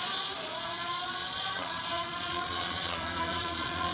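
Snowmobile-powered mini funny car's engine at full throttle on a drag run, climbing in pitch and dropping back sharply three times as it shifts up.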